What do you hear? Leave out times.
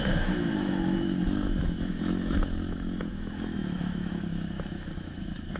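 Dirt bike engine running and revving up and down, its pitch rising and falling as the throttle changes.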